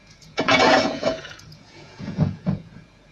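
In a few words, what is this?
metal clink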